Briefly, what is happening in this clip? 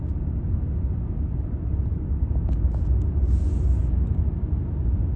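Steady low rumble of a car on the move, heard from inside the cabin: tyre and engine noise on an open road.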